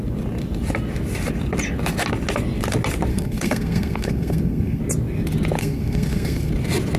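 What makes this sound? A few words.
paper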